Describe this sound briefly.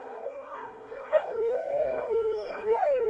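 A wolf and a dog howling together in long, overlapping howls that glide up and down in pitch.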